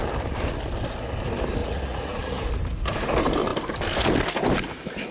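Mountain bike rolling fast over a rough, rocky trail with a steady low rumble; from about three seconds in a louder stretch of scraping and crunching, easing off near the end.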